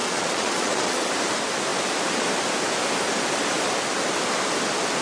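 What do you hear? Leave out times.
The Aare river rushing through a narrow rock gorge: a loud, steady rush of water.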